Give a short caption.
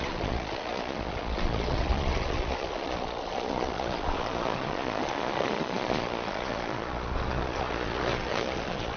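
Sea waves washing and splashing among concrete breakwater tetrapods, with gusts of wind buffeting the microphone in uneven low rumbles.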